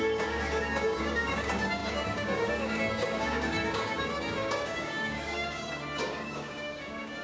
Levent metro station, a week of transit, monday morning - Levent metro station, a week of transit, tuesday afternoon
Fading in, fading out... the passage.